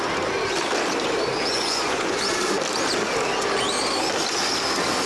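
Radio-controlled model cars running on a carpeted track, their motors whining up and down with the throttle. Plastic knocks and clatter come from the model caravans they tow as the caravans bounce and crash.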